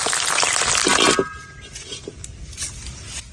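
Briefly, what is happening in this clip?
Food sizzling in hot oil in a steel wok.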